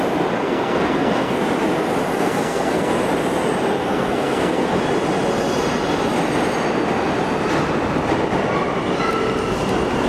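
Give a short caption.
Kawasaki R211A subway train running into the station and slowing to a halt, its wheels and running gear making a loud, steady rumble.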